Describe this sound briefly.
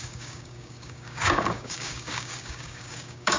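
Chef's knife cutting through a head of green cabbage on a plastic cutting board: irregular crunches of the blade through the leaves and sharp knocks of the knife on the board.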